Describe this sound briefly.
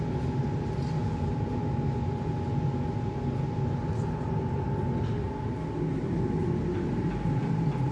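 Steady low mechanical drone with a constant high-pitched whine over it.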